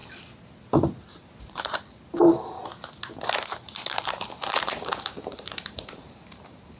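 A carton thuds down on a table twice, the second knock the loudest, then a plastic snack wrapper on a pack of Gosomi crackers crinkles and rustles for about three seconds as it is handled.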